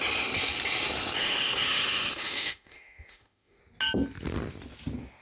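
A loud, steady hiss for about three seconds that cuts off abruptly. Then a sharp, ringing clink of a metal spoon against a ceramic plate, followed by a couple of softer knocks.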